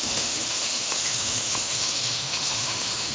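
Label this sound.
frying food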